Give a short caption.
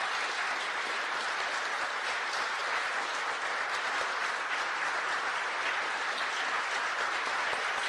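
An audience applauding, a dense and steady clapping.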